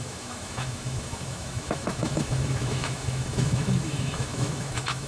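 Sharp clicks from hand work on a chair seat being re-upholstered with foam: a quick run of four about two seconds in, then a single one near the end, over a steady low hum.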